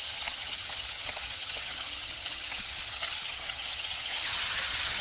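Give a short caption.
Thin-sliced beef sizzling in a steel frying pan over a wood fire, with a few light utensil clicks against the pan.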